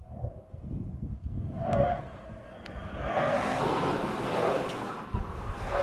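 Pickup truck driven through a slalom handling test, heard as wind buffeting the microphone and tyre and road noise that swells and fades in waves, loudest about one and a half, three and a half and five and a half seconds in.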